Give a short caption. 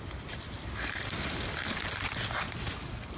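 Young mountain gorilla stripping the papery sheath off a fresh bamboo shoot and biting into it.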